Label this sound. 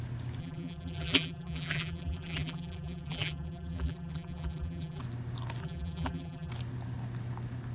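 dog chewing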